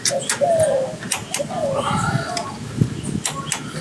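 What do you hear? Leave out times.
Socket wrench ratchet clicking in quick, irregular runs as the intake manifold bolts are tightened, with handling noise against metal. A dove coos repeatedly in the background.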